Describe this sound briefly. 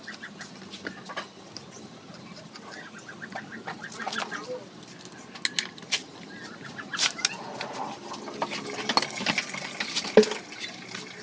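Metal parts of a Yamaha Mio scooter's dismantled CVT clutch clinking and knocking as they are handled, with a locking pliers clamped onto the clutch shoe assembly. Sharp clicks come irregularly.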